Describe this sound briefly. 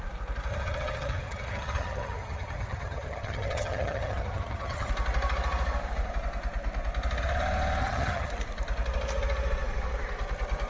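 Motorcycle engine running steadily with a low, rapid pulsing.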